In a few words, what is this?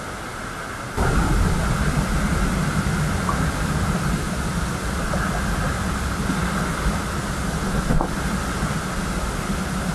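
river rapids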